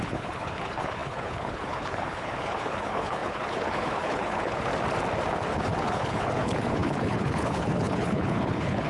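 Galloper 4x4 rolling down a gravel track: steady wind noise on the roof-mounted microphone over tyres on loose stones, with a few small clicks.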